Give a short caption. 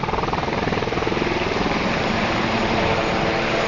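Helicopter taking off, its rotor and engine running loud and steady with shifting, sweeping tones as it moves.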